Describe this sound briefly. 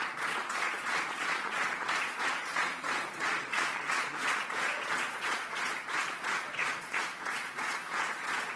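A theatre audience applauding.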